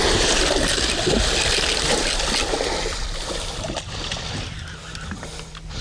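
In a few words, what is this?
fish splashing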